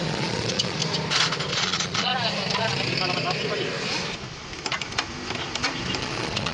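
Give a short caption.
Workshop noise: a motor-vehicle engine running with a steady hum that swells and fades, sharp metallic clicks and clinks of tools on the suspension, and people talking.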